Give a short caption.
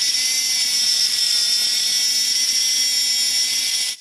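Angle grinder with a thin abrasive disc grinding a metal piece clamped in a vise, running steadily with a high whine.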